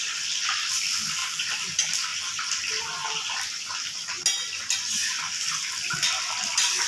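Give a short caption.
Peeled bitter gourds deep-frying in hot oil in an iron kadai: a steady sizzle with fine crackling.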